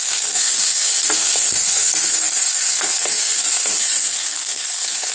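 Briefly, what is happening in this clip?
Chopped onion, green chillies, curry leaves and garlic sizzling in hot oil in a kadhai, the onions frying until they just begin to colour.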